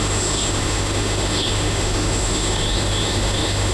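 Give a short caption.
Small birds chirping and twittering faintly, many short quick calls with little rising and falling sweeps, over a steady low hum.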